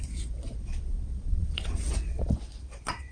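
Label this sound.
spanner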